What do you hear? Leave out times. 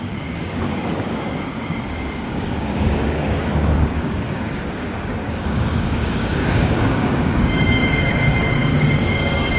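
Electric tram running on street tracks.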